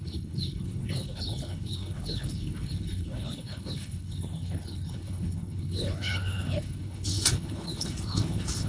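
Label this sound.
cat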